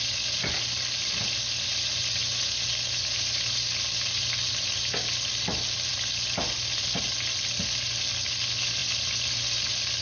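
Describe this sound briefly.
Chicken pieces frying in oil in a stainless steel stockpot: a steady sizzle with occasional sharp clicks.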